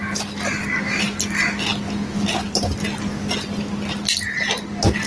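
Close-up eating with the hands: chewing and wet mouth smacks, with sharp clicks as fingers work rice against a steel plate, over a steady low hum.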